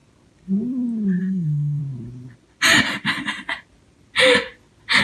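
A domestic cat gives one low, drawn-out grumbling meow of about two seconds that sinks in pitch: an annoyed protest at being told to get off the laptop. A person then laughs in several short, breathy bursts.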